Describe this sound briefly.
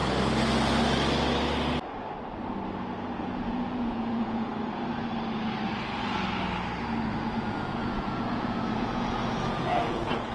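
Heavy truck's diesel engine pulling through the gears in street traffic, its note climbing and dropping at each shift.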